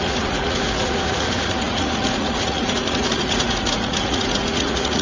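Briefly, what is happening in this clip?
Paper slitting machine for paper-cup stock running, unwinding a parent roll of white paper and rewinding it into narrower slit rolls. It makes a steady mechanical whir with a constant hum tone throughout.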